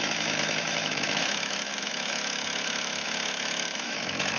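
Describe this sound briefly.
Stihl chainsaw powerhead rigged as a boat motor, a two-stroke engine, running hard while driving the boat in reverse.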